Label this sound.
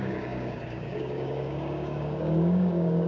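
car engine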